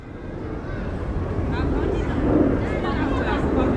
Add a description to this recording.
In the park, Rode NT4+Zoom H4n